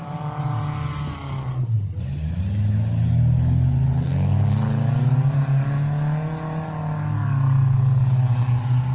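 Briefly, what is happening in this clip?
Demolition derby car engines revving hard, their pitch rising and falling over and over, above a steady low engine drone.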